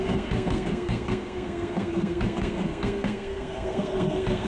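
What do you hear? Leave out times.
JR East 209 series electric train pulling into the station and braking to a stop. Its wheels click steadily over the rail joints while its motor whine slowly falls in pitch as it slows.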